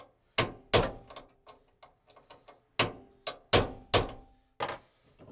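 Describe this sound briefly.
Hammer striking a center punch set in a steel rivet of a van's sliding-door inner panel: about eight sharp metal-on-metal strikes at uneven intervals, some with a short metallic ring. The rivet is stubborn and not yet driving out.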